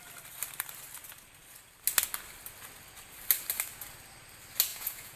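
Footsteps through dry leaf litter and brushing undergrowth: rustling with sharp crackles, the loudest coming about every second and a half.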